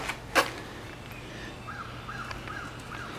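Two short knocks, then a faint steady hum with a run of faint short chirps, about three a second, in the second half.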